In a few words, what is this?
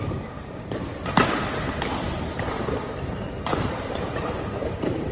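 badminton racket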